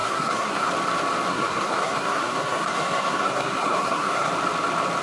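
Food processor motor running steadily with a constant whine, blending cottage cheese, Parmesan and garlic into a smooth sauce; it stops at the very end.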